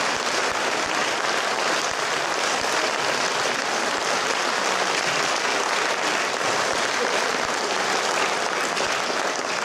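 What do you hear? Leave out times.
Concert audience applauding steadily and at full strength throughout.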